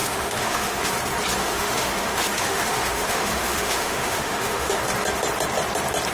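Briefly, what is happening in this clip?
Pork slices and mushrooms bubbling in liquid in a stainless-steel pot, with a steady crackle.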